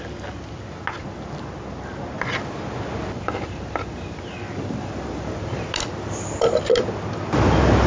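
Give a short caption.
Light, sparse taps and clicks of a flat spatula against a stone grinding slab as sautéed masala is scraped off onto it.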